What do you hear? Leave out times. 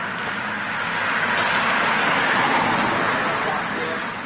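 A car passing on the street.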